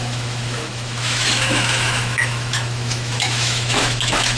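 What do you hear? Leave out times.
Light clicks and taps from handling beeswax strips and utensils, with a short rustle, over a steady low hum.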